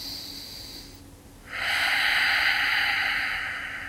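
A man's long, audible breath, starting a little under two seconds in and slowly fading away, taken during a yoga stretch.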